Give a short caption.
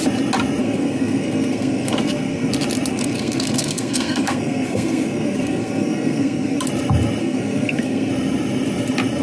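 Food-prep handling noises: sauce packets torn open and squeezed into a bowl, with scattered clicks and knocks on the counter over a steady low hum.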